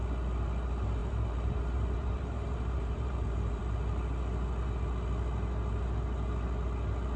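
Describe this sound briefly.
Large John Deere farm diesel idling steadily, a deep even rumble with no revving.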